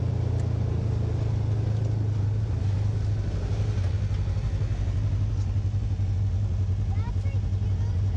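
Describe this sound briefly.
Polaris RZR side-by-side engine running under way.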